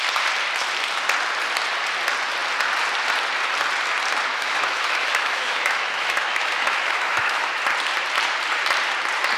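Audience applauding steadily, the clapping starting at once and holding an even level throughout.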